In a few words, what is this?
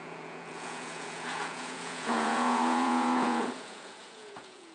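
vacuum cleaner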